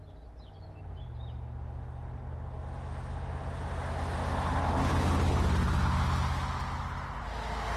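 Audi RS5's 4.2-litre V8 running at a steady engine speed as the car approaches and drives past, growing louder to a peak about halfway through along with tyre noise. The sound dips, then swells again near the end.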